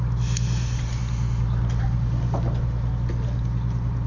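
Steady low drone of a fishing boat's engine running, with a brief hiss shortly after the start.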